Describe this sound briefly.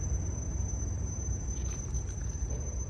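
Insects keep up a steady high-pitched drone, with a constant low rumble underneath and a few faint clicks.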